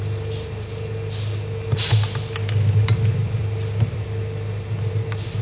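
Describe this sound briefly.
Steady low electrical hum.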